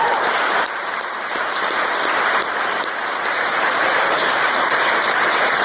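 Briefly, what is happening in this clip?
Audience applauding.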